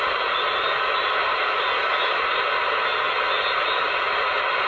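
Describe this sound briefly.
Steady hiss of band noise from an AnyTone AT-6666 transceiver's speaker on the 10 m band, with the RF gain fully up and no station coming through.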